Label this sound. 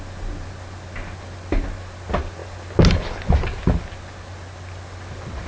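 footsteps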